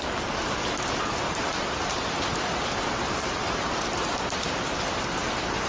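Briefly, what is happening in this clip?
Steady rain falling: an even hiss with scattered ticks of individual drops, from an added rain-sounds ambience track.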